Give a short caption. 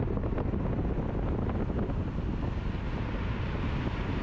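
Mazda CX-30 being driven: steady low road and tyre rumble with wind noise.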